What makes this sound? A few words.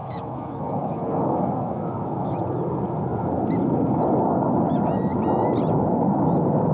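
shelduck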